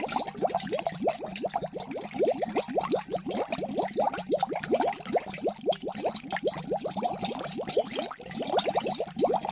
Sound effects > Objects / House appliances
Bubbles in a Metal Tumbler
This is the sound of my partner blowing bubbles into a metal tumbler with a plastic straw. There are also slight breaths in to get more air for blowing more bubbles as well as a breath out at the end. This was recorded with an American D-20 Omnidirectional microphone.
cup, metal, boiling, bubbling, water